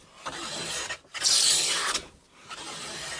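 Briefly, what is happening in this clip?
Metal bench hand plane stroking along the edge of a wooden board in a vise, each pass a rasping swish as it takes off a shaving.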